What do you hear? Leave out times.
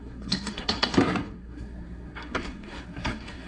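Kitchen clatter of a measuring cup, spoon and ceramic mixing bowl knocking and clinking on a stone counter, with milk poured from a plastic jug into a measuring cup.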